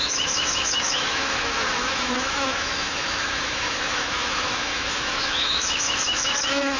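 Honey bees from a strong colony humming over the open top bars of a hive box, a faint steady buzz with bees droning around, louder for a moment about six and a half seconds in.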